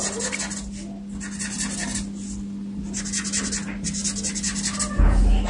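Felt-tip marker scribbling back and forth on paper in faint, repeated strokes, colouring in a bar of a bar chart. A steady low hum runs underneath, and there is a low bump near the end.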